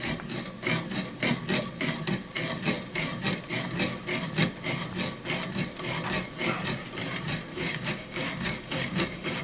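Hand-forged spoon bit turned in a bit brace, boring into a wooden post: an even run of rasping, scraping cuts, several a second, as the bit shaves out wood. It is cutting smoothly, without tearing out.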